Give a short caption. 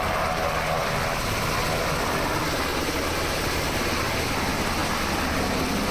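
US Army UH-60 Black Hawk helicopter's rotor and twin turbine engines running loud and steady as it takes off and flies overhead.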